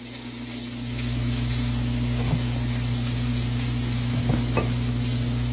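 A frying pan sizzling faintly and steadily, over a low hum. A few soft taps come as avocado slices are set into a glass bowl.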